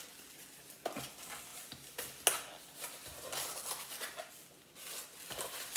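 Hands handling packaging around the grill's power cord: light rustling with a few sharp clicks and taps, the sharpest about two seconds in and again near the end.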